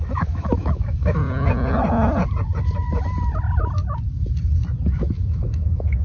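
Backyard hens clucking and calling, with one drawn-out call about three seconds in; the calls thin out in the second half.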